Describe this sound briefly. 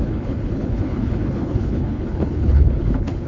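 Road noise inside a moving car's cabin: a steady low rumble of engine and tyres.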